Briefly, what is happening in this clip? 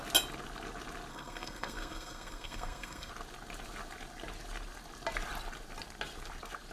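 Chicken stew simmering and bubbling in a pan.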